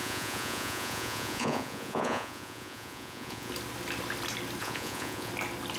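Chicken broth poured into a hot flour roux, the pan sizzling with a loud hiss and two loud surges about one and a half seconds in. The sizzle then dies down, and a utensil clicks and scrapes against the pan as the mixture is stirred.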